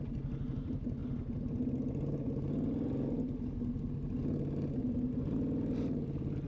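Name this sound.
ATV engine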